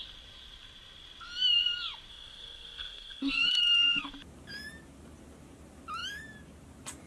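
A grey kitten meows twice, the second meow the loudest. Then very young kittens give several short, thin, high mews that rise in pitch.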